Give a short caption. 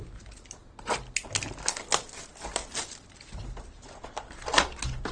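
A cardboard trading-card box being torn open, and a foil card pack ripped open and crinkled.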